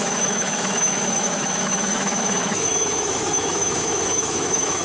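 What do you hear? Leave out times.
HAL Chetak (Alouette III) helicopter running on the ground with its rotor turning: a steady high turbine whine over a rushing noise.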